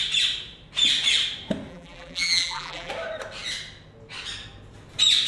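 Parrots squawking in a series of harsh calls with short gaps between them, about five bursts, the loudest near the end.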